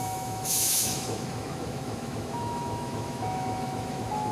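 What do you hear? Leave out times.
Standing passenger train's steady low rumble.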